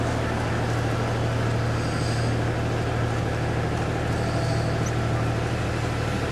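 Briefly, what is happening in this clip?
Canal tour boat's motor running at a steady cruise, a low even drone.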